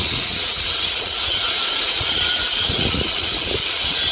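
Steady hiss over a low rumble of running machinery, holding at an even level.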